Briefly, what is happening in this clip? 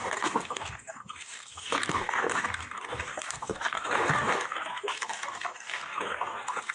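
Water sloshing and splashing against the hull of a small outrigger fishing boat at sea, in uneven swells and splashes.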